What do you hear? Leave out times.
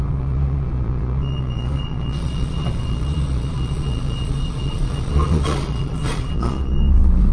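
Bus diesel engine idling steadily.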